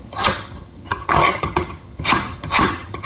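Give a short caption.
Kitchen knife slicing a cucumber on a plastic cutting board.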